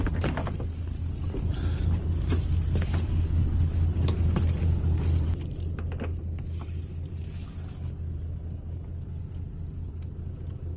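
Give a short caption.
A fishing boat's engine running with a steady low hum.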